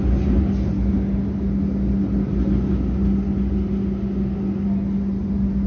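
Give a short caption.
Steady running noise inside a Pune Metro train car: a low rumble with a constant hum.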